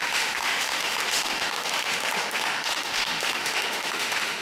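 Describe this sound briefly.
Crowd applauding, many hands clapping at once.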